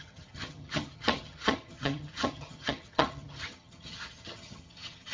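Kitchen knife slicing vegetables thinly on a cutting board: a run of crisp cuts, roughly two to three a second, pausing after the middle before one more cut.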